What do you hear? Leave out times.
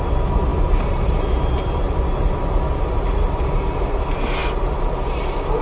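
Dashcam audio from inside a car waiting in traffic: a steady low rumble of engine and road noise.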